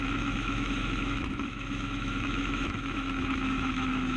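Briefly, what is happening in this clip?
A vehicle's engine running steadily while driving along a road, with road and wind noise.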